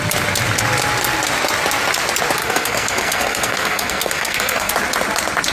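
Audience applauding, with many separate hand claps standing out.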